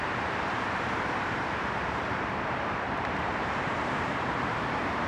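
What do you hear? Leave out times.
Steady freeway traffic: a constant rush of tyres and engines.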